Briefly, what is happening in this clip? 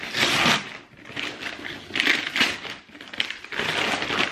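Brown paper wrapping crinkling and tearing as it is cut and pulled off a cardboard shoebox, in irregular bursts of rustling.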